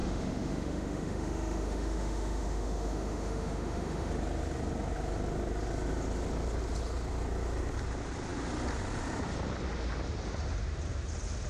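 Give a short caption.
Go-kart motor running at speed, heard from on board the kart.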